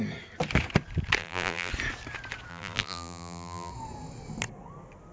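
Knocks and rustles of a phone being handled and swung around inside a car. Under them, a faint police siren falls slowly in pitch over a few seconds.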